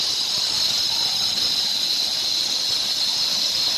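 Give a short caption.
Handheld electric stone cutter cutting a black granite slab: a loud, steady, high-pitched screech.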